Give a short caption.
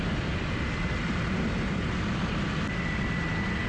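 Loud, steady wind rush over the microphone of a camera moving at riding speed alongside road bicycles, with road noise underneath.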